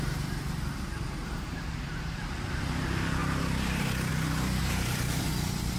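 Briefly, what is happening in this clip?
A motor vehicle passing on a nearby road.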